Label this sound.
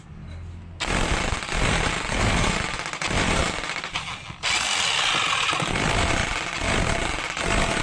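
jackhammer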